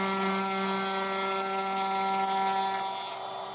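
DIY CNC router's spindle running with a steady whine made of several fixed tones, over a high hiss that fades out near the end.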